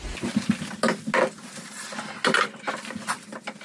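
Tripod and camera gear being handled and set up: a series of light clicks and knocks, the sharpest about a second in, over a faint steady hum.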